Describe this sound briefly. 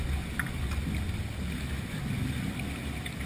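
Water washing softly along the hull of a Beneteau sailing yacht under sail in light wind, with a steady low wind rumble on the microphone.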